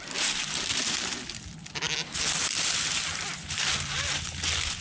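Hand digger chopping and scraping into soil and dry leaf litter, in short crunching strokes about a second apart.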